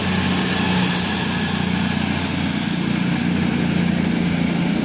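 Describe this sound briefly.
CrossCountry Class 220 Voyager diesel-electric train, 220027, pulling away under power.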